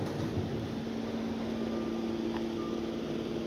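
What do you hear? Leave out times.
Steady mechanical hum of warehouse machinery.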